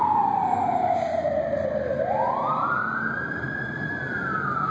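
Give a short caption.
Fire engine siren wailing as the engine pulls out.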